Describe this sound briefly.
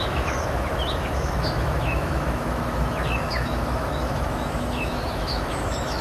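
Small songbirds calling in many short, high chirps and twitters over a steady low outdoor rumble.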